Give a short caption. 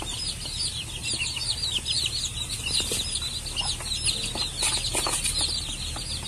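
A brood of young chicks cheeping without a break, many short high peeps overlapping.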